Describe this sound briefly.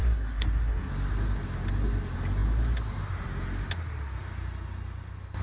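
Low, continuous vehicle-like rumble from a radio-controlled Bruder Land Rover Defender pickup conversion driving while it tows a two-axle trailer.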